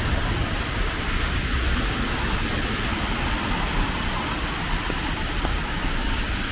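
Steady low vehicle rumble heard from inside a slow-moving vehicle, with the hiss of traffic on a rain-soaked road.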